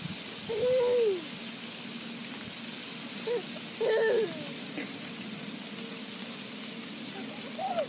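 A young child's voice: a few short, high-pitched vocal sounds, the longest about a second in and another about four seconds in, over a steady faint outdoor hiss.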